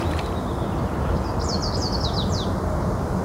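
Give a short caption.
A small songbird sings one short phrase of about eight quick, high, downward-sliding notes, over a steady low background rumble.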